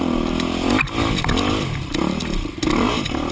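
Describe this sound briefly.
Dirt bike engine revving up and falling back over and over under the throttle as it is ridden along a rough woods trail. Several sharp knocks and some clatter come from the bike over the bumps.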